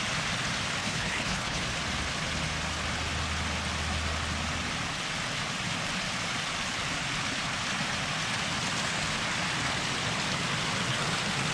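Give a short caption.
Water from a wall fountain falling and splashing: a steady rushing hiss that grows gradually louder, with a low rumble underneath.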